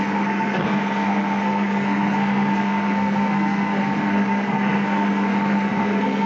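Electric high-vacuum pump running steadily, holding vacuum on a flask of loose asphalt mix under water during the 15-minute evacuation stage of a maximum specific gravity test: an even hum with a constant tone. A single sharp click about half a second in.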